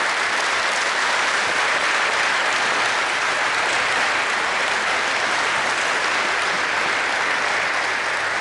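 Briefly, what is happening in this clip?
Seated group of kendo practitioners applauding steadily.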